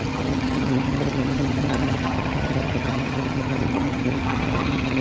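A large engine running steadily at an even pitch, a constant droning hum with low rumble, with a single click about one and a half seconds in.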